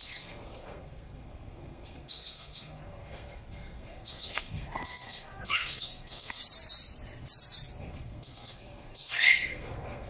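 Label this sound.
parrot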